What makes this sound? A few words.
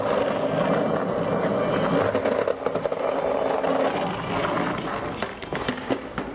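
skateboard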